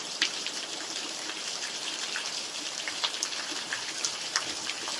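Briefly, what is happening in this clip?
Steady rain falling, a soft hiss with many separate drops ticking sharply now and then.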